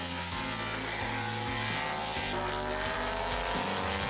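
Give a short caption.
MotoGP racing motorcycle engine running at high revs as the bike goes along the track.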